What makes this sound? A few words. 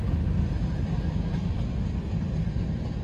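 freight train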